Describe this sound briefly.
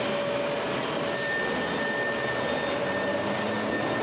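Steady mechanical drone of a hydraulic forging press and forge-shop machinery running: an even noisy hum with a few faint steady tones and no distinct hammer blows.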